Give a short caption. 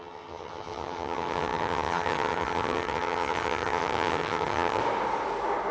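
Class 222 Meridian diesel-electric multiple unit running through at speed.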